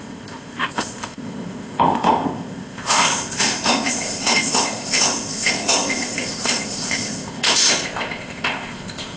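Metal spatula scraping and clinking against an aluminium kadai as it stirs whole spices dry-roasting in the empty pan, in quick irregular strokes starting about one and a half seconds in. A steady low hum runs underneath.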